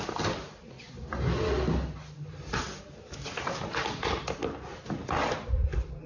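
A clear plastic bag of flat-pack furniture fittings crinkling and rustling as it is pulled open and handled, loudest at the start and fading after about a second. Then scattered light clicks and knocks as the parts are handled, with a low thump near the end.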